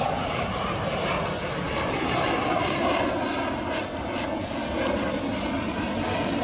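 Fighter jet flying overhead: loud, steady jet-engine noise that stays strong throughout, with only slight swells in level.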